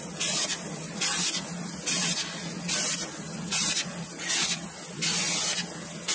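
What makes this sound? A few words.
plasma cutter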